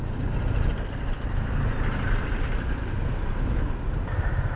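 Motorcycle on the move: a steady rush of wind and road noise over the engine.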